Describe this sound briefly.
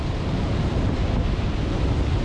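John Deere 7720 Titan II combine's turbocharged six-cylinder diesel and threshing works running steadily while harvesting corn, a dense rushing roar mixed with wind on the microphone.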